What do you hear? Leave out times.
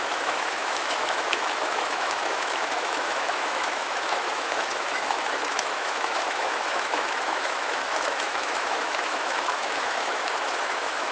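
Steady rain falling, an even hiss with scattered individual drops ticking close by, a few of them louder; no thunder.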